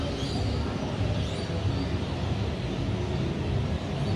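City night ambience: a steady low rumble with a faint hiss and a few faint high chirps now and then.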